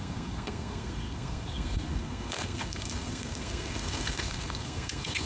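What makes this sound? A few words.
fish splash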